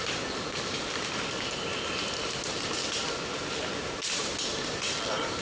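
Tropical forest ambience: a steady hiss with scattered sharp snaps and crackles like twigs and leaves. The loudest crack comes about three-quarters of the way through.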